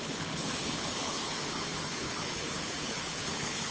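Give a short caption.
Small waterfall.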